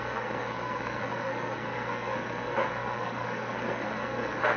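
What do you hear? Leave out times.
Handheld gas torch burning, its flame hissing steadily.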